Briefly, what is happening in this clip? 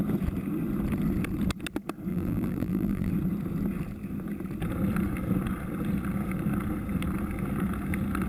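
Low, steady rumble of a mountain bike being ridden, picked up by a camera mounted on the bike: tyres rolling over tarmac, dirt and gravel with wind on the microphone, broken by a couple of short dropouts.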